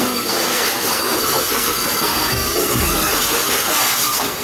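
Vacuum cleaner running steadily, its hose nozzle worked along the floor: a continuous rushing noise with a thin high whine that fades out a little under three seconds in.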